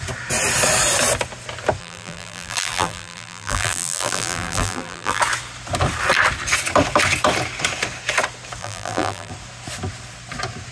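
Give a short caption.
Paper being cut on a paper trimmer.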